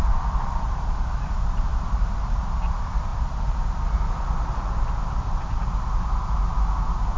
Moorlinse, Berlin Buch - near the pond, ambience
02:19 Moorlinse, Berlin Buch
23 December, ~02:00